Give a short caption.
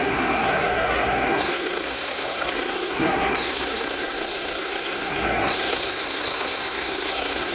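Bowl gouge cutting a square bocote blank spinning on a wood lathe, roughing off its corners: a continuous rough scraping of steel on wood over the lathe's steady hum.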